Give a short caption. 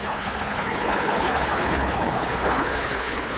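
Road traffic passing.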